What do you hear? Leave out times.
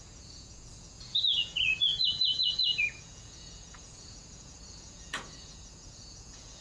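Steady high chirring of insects with a regular pulse, under bird calls.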